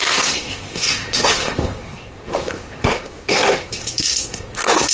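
Magic: The Gathering trading cards and their packaging being handled on a wooden table: a handful of short, spaced-out rustles and taps.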